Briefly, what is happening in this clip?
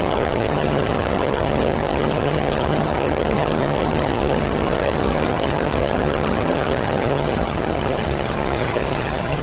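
Shallow, stony mountain stream running steadily over rocks, with occasional low rumbles underneath.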